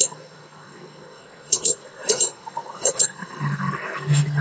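Computer mouse clicks: four quick pairs of sharp clicks spread over about three seconds. A faint low hum starts near the end.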